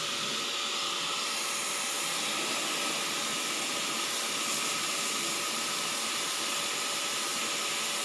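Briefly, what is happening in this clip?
Pressure washer running steadily, its lance spraying a fine jet of water onto the condenser coil of an air conditioner's outdoor unit: an even hiss of spray over a constant motor hum.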